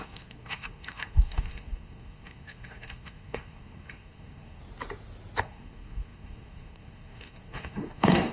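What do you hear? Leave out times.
Thin plastic wrapper crinkling and tearing as it is peeled by hand off a ball of soft modeling clay.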